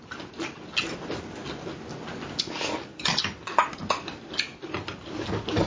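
Eating at the table: a spoon and other utensils clicking and scraping against dishes, in scattered short clicks.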